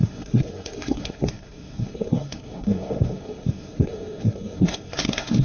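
A man's heartbeat, picked up by a body-worn microphone pressed between his chest and the bed as he lies face down: low, muffled thumps a little over one a second, with faint rustling clicks.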